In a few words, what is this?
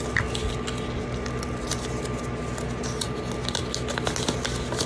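plastic toy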